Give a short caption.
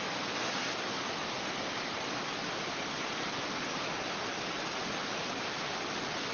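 Waterfall water pouring down a rock face and crashing onto boulders and a pool: a steady, loud rushing.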